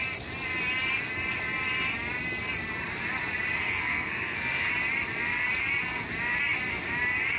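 Dense chorus of frogs calling loudly, many wavering, bleat-like calls overlapping without a break.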